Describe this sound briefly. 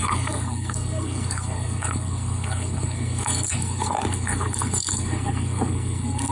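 American Cocker Spaniel eating dry kibble from a bowl.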